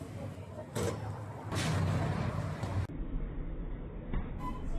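Sharp knocks of a hand tortilla press clapping shut on masa, over street noise. About three seconds in the sound changes abruptly to a quieter, duller low hum.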